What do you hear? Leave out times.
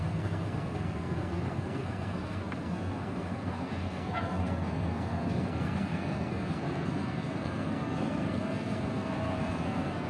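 Steady vehicle rumble.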